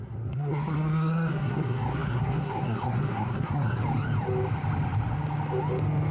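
Police car siren starting up with a rising wail about half a second in, then a fast warble of about three cycles a second, over the steady drone of the car's engine.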